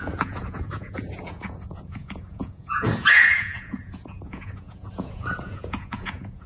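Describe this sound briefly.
Small dog giving short whines and barks in scattered bursts, about half a dozen calls.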